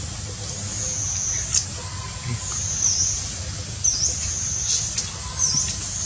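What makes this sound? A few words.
cicadas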